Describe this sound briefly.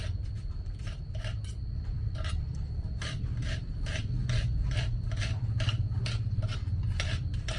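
Stone pestle grinding and rubbing against a wide stone mortar (cobek and ulekan) as tomatoes are crushed into a thick sauce.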